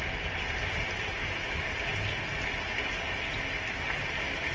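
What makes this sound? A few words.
rain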